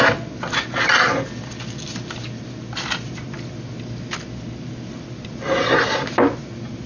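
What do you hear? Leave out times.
Diamond hone paddle rubbed along the steel blade edge of a guillotine paper cutter to sharpen it: a few separate scrapes and knocks first.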